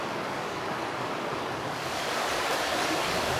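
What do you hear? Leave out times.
Steady rushing of the River Dove flowing over a shallow stony bed.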